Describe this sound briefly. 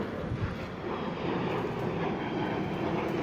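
Airplane passing overhead: a steady rushing engine noise that builds gradually louder.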